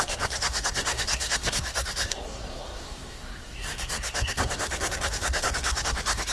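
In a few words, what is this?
hand saw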